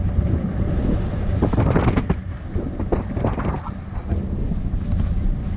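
Wind rushing and buffeting over the microphone of a paraglider's harness-mounted camera in flight on the landing approach. A few brief rustling sounds come through about two to four seconds in.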